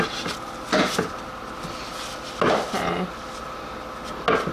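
Four sharp knocks and clatters of hard parts handled on a countertop while the metal housing of a vacuum pump is wiped with a paper towel.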